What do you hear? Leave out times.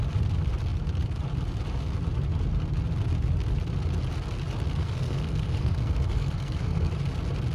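Steady road and engine noise inside a car driving through a heavy downpour, with rain falling on the windshield and roof.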